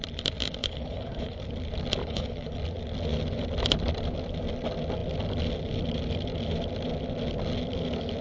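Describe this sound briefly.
Cyclocross bike ridden at race pace, heard from a camera mounted on the bike.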